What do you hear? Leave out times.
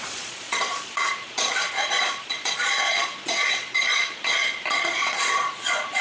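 Curry being scraped out of an aluminium frying pan into a foil tray: a metal utensil knocks and scrapes against the pan again and again, and the pan rings after the harder knocks.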